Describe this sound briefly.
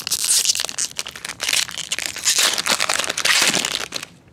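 A foil baseball card pack wrapper being torn open and crinkled by hand.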